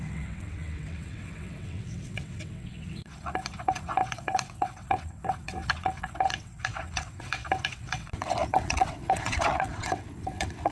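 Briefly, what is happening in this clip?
Pounding and stirring in a clay mortar with a wooden pestle and a utensil.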